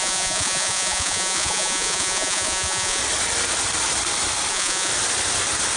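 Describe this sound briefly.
Rows of fountain jets arcing over and splashing steadily into a shallow pool: an even, continuous rush of falling water.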